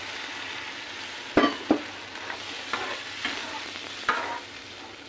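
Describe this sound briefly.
Sizzling hiss of water hitting a hot pan of potatoes in tomato-chilli masala, slowly dying down, while a steel ladle stirs and clicks against the nonstick pan several times.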